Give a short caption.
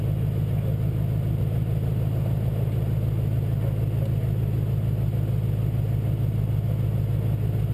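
Truck engine running steadily at low speed, heard through a camera mounted on the front of the truck.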